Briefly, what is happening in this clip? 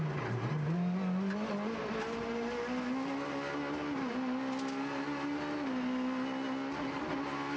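Rally car engine heard from inside the cockpit, revving hard through the gears.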